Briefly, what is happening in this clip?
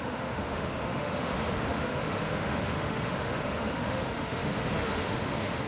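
Pacific Ocean surf breaking and washing over coastal rocks.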